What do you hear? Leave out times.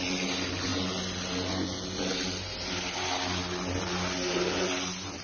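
Pressure washer running: a steady drone from its motor and pump under the hiss of the water jet as the lance sprays into a car's wheel arch and tyre.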